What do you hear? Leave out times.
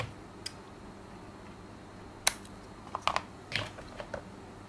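Scattered small, sharp clicks and taps of hand tools on a workbench.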